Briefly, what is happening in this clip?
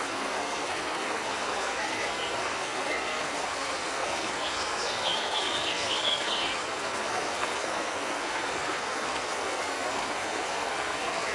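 Cascading water rushing steadily.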